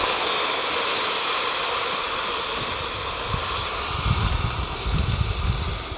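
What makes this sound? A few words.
water on stones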